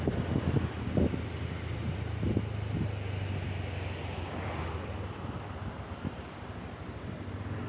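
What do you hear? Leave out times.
Honda BeAT scooter's small single-cylinder engine running steadily while riding, heard as a low, even hum, with wind buffeting the microphone in irregular gusts.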